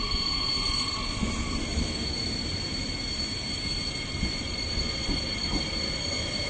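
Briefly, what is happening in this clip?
SNCF B 82500 (Bombardier AGC) multiple unit rolling slowly into the platform.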